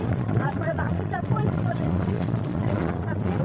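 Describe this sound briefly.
Steady low running hum and road noise of a moving motorised rickshaw, heard from the passenger seat, with voices mixed in.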